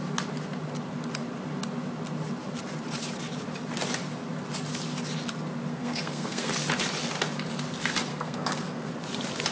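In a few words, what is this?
paper rustling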